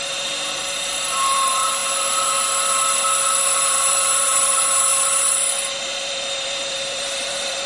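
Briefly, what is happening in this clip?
Automatic CNC wood-turning lathe running with a steady motor whine.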